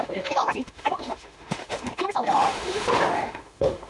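Cardboard box being opened by hand: flaps rustling and scraping as they are pulled apart, with a few sharp knocks, the loudest near the end.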